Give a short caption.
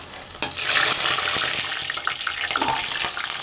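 Whole spices and slit green chillies sizzling in hot oil and ghee in an aluminium pressure cooker, stirred with a spoon that clicks and scrapes against the pan.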